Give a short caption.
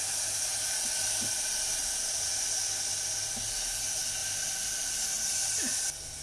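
Tamarind-water curry of dried fish simmering in a pot on a gas stove.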